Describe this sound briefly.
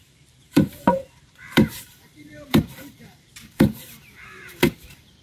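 Wooden pestle pounding dried cassava chips in a tall wooden mortar, grinding them into flour.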